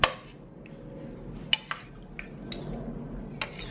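Fork and spoon clinking and scraping against a plate: about six sharp clinks, the first and loudest with a short ring.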